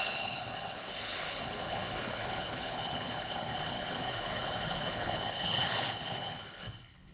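Compressed-air blow gun blasting steadily into a rag-covered spark plug hole, blowing brake fluid and aluminum shavings out of the cylinder after the stripped thread was re-tapped. The hiss cuts off about seven seconds in.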